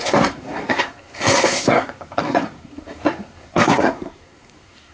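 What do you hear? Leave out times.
Rustling, clicking handling noise of small plastic toys being picked through close to the microphone, in irregular spells.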